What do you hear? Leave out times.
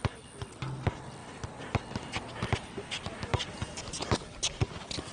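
Basketball dribbled repeatedly on a hard court.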